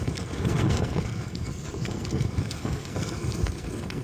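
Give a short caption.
Tent fabric flapping and buffeting in the wind: a rushing noise full of irregular sharp snaps of the nylon walls.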